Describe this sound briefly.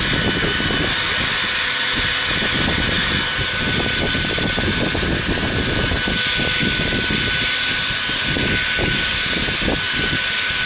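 iBELL HG20-82 2000 W heat gun running, blowing hot air through a flat nozzle onto a UPVC pipe tee: a steady rush of air with an uneven low rumble and a faint steady whine.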